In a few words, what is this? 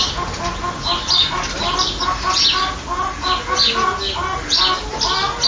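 chickens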